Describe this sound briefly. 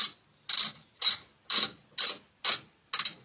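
Ratchet clicking in quick runs as a 17 mm nut on an engine mount is worked loose.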